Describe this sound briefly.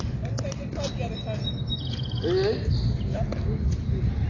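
Pickleball paddles striking a hard plastic pickleball: sharp pops scattered through.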